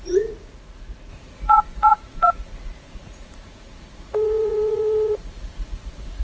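A mobile phone call being placed: three quick two-tone dialing beeps about one and a half seconds in, then the ringback tone sounding twice, each ring about a second long with a pause between.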